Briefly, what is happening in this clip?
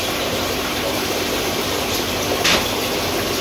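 Steady bubbling and trickling water from an aquarium's air-driven sponge filter.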